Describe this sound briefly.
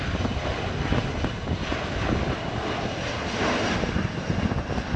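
Boeing 737's twin CFM56 jet engines at takeoff thrust as the airliner rolls past along the runway: a steady jet noise with high whining tones that slowly fall in pitch.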